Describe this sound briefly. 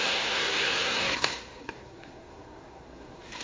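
A steady rushing hiss that builds slightly.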